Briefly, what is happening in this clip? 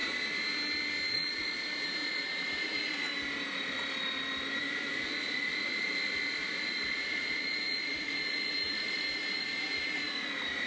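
Zigmund & Shtain ZMG-010 700-watt electric meat grinder running loud while grinding meat into mince: a steady high-pitched motor whine that dips slightly in pitch a few times.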